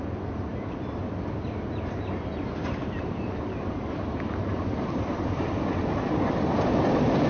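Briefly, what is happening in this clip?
A diesel-hauled passenger train passing on the adjacent track.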